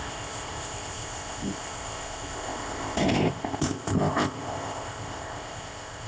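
Cookware clattering in the kitchen: a light knock, then a quick run of sharp knocks and clicks from pans and a utensil a little past halfway, over a steady low hiss.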